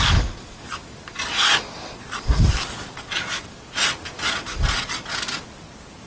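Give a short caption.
Metal spatula scraping and smearing body filler mixed with hardener across a piece of cardboard, in short irregular strokes with a few dull knocks.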